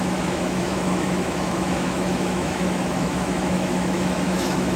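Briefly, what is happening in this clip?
Steady, loud machine hum with a low drone from kitchen equipment, running unchanged while a large steel pot of gravy is stirred with a flat spatula. A couple of faint knocks from the spatula against the pot.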